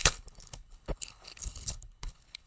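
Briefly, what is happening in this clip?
Paper and cardboard packaging being crushed.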